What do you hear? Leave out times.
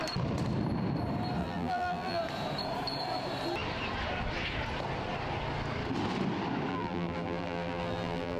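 Riot street noise: a crowd's voices and shouts, not clear as words, over a steady engine drone.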